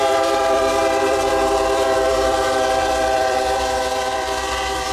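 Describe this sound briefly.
Norfolk Southern diesel locomotive's multi-note air horn blowing the grade-crossing signal: two long blasts, a short one and a last long one, a chord of several steady notes. Under it the passing double-stack intermodal train rumbles and its wheels click over the rail joints.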